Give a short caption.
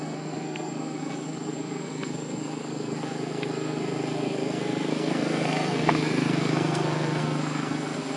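An engine hums.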